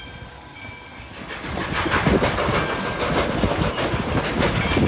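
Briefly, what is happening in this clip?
Nevada Northern Railway No. 93, a 2-8-0 Consolidation steam locomotive, runs past slowly with a regular rhythm of ringing clicks from its wheels on the rails.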